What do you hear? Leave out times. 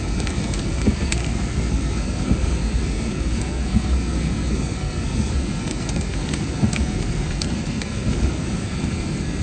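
Car driving on a rain-soaked road, heard from inside the cabin: a steady low rumble of tyres and engine with the hiss of wet pavement. Light scattered taps of raindrops hit the windshield.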